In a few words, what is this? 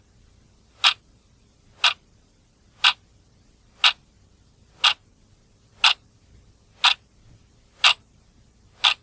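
clock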